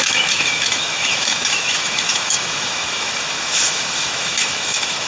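Light rain falling, a soft steady hiss, with a handful of scattered sharp ticks and pops through it.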